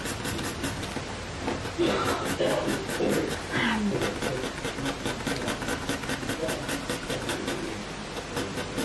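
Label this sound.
pencil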